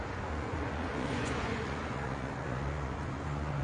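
Steady outdoor background noise with a low hum, like distant road traffic.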